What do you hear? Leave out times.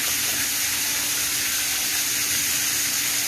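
Steady hiss of running, splashing swimming-pool water.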